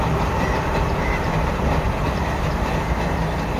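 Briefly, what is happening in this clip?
Udarata Menike express, a Sri Lanka Railways Class S14 diesel multiple unit, passing at low speed with a steady diesel engine drone and wheels running over the tracks.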